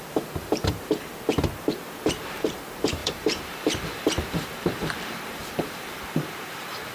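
A rapid, irregular series of short knocks and crunches, about three to four a second, that stops shortly before the end.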